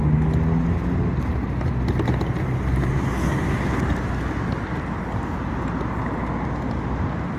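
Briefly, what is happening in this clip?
Road traffic.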